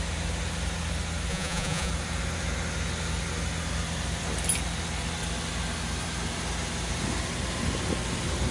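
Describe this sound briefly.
1968 Chevrolet Impala's engine idling steadily on a cold start, heard from inside the cabin.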